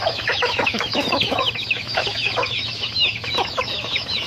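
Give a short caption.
A flock of chickens calling as they forage: a dense, continuous chorus of short high-pitched cheeping, with a few louder calls standing out.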